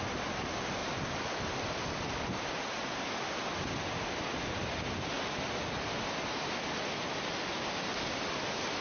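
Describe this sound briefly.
Ocean surf breaking on a sandy beach.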